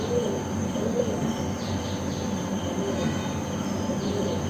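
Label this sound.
background hum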